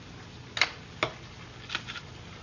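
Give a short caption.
Scattered sharp clicks and taps over a low steady hum.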